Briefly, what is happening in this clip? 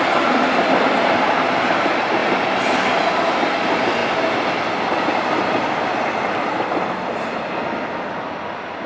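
Electric trains running past on the line. First a DB class 101 electric locomotive rolls by with a steady running noise and a whine.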